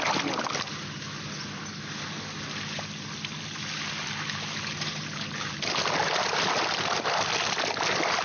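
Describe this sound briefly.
Water pouring and splashing, swelling and easing off in stretches, with occasional knocks and a steady low hum underneath.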